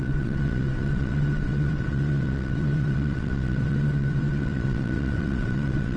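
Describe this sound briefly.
Boeing 737-700's CFM56-7B jet engines running at a steady setting, heard inside the passenger cabin: a constant low hum with a thin steady whine above it.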